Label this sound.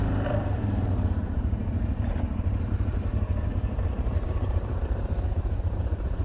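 ATV engine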